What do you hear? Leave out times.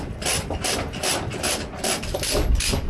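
A ratchet tie-down being cranked to tension a load.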